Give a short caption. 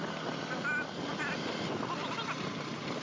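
Motorcycle engine running while riding along a rough dirt road, with wind buffeting the microphone.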